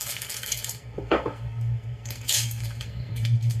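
Small plastic and metal accessory parts, a threaded iris and its cap, handled by hand: a few light clicks and taps with soft rustling, over a steady low hum.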